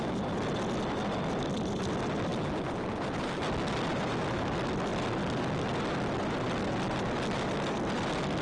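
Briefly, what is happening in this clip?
Wind buffeting a bicycle-mounted camera's microphone at speed: a loud, steady rushing roar.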